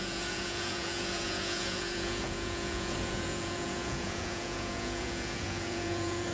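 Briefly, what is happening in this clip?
Multi-blade rip saw and sawmill machinery running steadily: a constant mechanical din with several whining tones.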